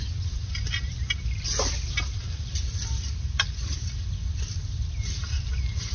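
Plastic mesh netting of a water-deer fence rustling as it is handled and pulled against a metal post, with scattered light clicks and scrapes, the clearest about one and a half seconds in, over a low steady rumble.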